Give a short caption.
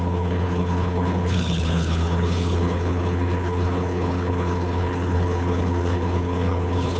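Ventrac tractor engine running hard, driving a KC220 stump grinder's cutter wheel.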